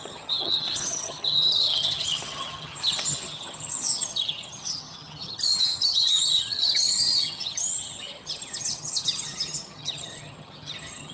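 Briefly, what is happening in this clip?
Small songbirds chirping and singing, many short high-pitched calls overlapping one another over a faint background hiss.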